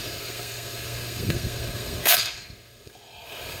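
A .22 Norica Titan pellet rifle fires a single shot about two seconds in: one short, sharp crack.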